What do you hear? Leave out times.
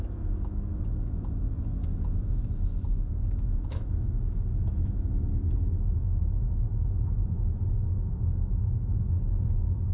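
Car driving along, with a steady low rumble of engine and road noise.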